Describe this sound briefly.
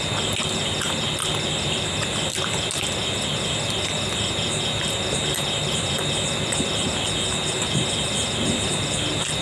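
Crickets trilling steadily in a high, finely pulsing chorus, with scattered short clicks and smacks of someone chewing a mouthful of momos.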